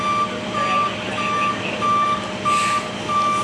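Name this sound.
backup alarm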